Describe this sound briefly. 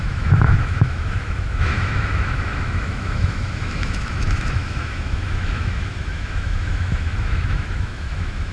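Wind buffeting the microphone over surf breaking on rocks.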